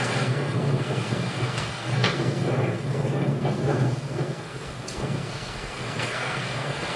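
Soundtrack of an onboard sailing video played over loudspeakers in a room: steady wind buffeting the camera's microphone and water rushing past the hull of a sailboat in rough seas, with a few light clicks.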